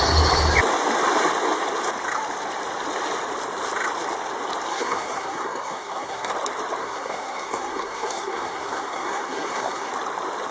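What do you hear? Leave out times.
Steady rushing and trickling of running water, like a flowing stream, with slow swells in level; a recorded water sound in the installation's soundscape.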